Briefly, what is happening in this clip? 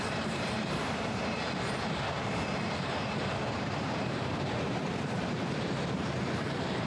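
Train of auto-rack freight cars rolling past on the rails: a steady, loud, continuous rumble and rattle of wheels and car bodies. A faint high wheel squeal comes and goes in the first part.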